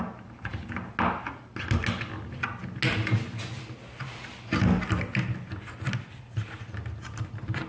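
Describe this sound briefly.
Plastic clicks and knocks of an action-camera mount being fitted together: the camera housing's extension arm worked onto a mount base glued to the board.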